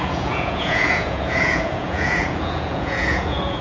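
A bird calling, a run of about five short, repeated calls roughly half a second apart, over a steady low background rumble.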